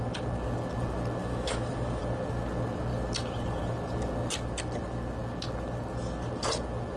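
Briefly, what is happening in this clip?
Mouth sounds of eating corn on the cob and king crab: chewing and wet lip smacks, with sharp clicks scattered irregularly, over a steady low hum.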